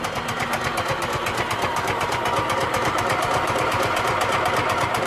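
Canadian Westinghouse air compressor under a 1928 CC&F streetcar running in a fast, even chug of about ten strokes a second, growing a little louder. It is pumping up air for the car's air brakes.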